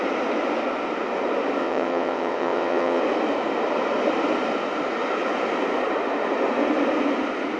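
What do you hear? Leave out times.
A locomotive-hauled rake of passenger coaches and a High Speed Train passing each other on a double-track main line, with a steady rush of wheels on rail.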